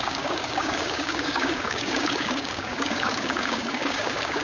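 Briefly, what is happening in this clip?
Shallow stream running over and around rocks: a steady, splashing rush of water with little deep rumble.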